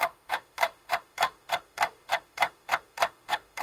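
Regular, sharp ticking, about three ticks a second.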